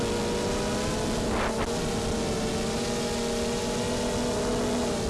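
The brushless motors and propellers of a 250-size FPV quadcopter (DYS BE1806 2300kv motors) whining steadily in flight, heard from its onboard camera, the pitch wavering slightly. A brief burst of noise cuts in about one and a half seconds in.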